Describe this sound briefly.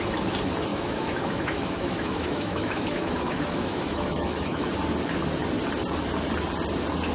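Ghee sizzling and bubbling steadily as balushahi dough rounds deep-fry on a low flame, with many fine crackles.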